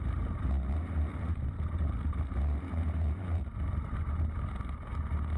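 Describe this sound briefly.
Dirt bike engine revving up and down as the bike is ridden, heard from a camera mounted on the bike, with heavy wind rumble on the microphone.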